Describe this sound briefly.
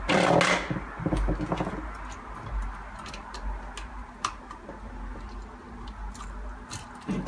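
Scattered small clicks and taps of a screwdriver and wires against a GFCI receptacle and its metal electrical box as the terminal screws are undone and the wires released.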